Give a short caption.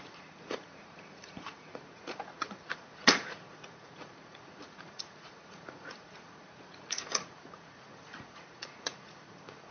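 A person chewing a mouthful of spicy seafood papaya salad close to the microphone: many small, irregular wet crunches.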